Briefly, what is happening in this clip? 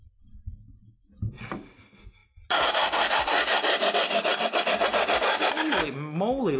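Grip tape on a kick scooter deck being scraped rapidly back and forth along the deck's edge with a hand tool, scoring the gritty tape so the overhang can be trimmed.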